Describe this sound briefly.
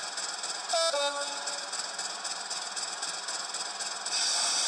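Model train running on a layout.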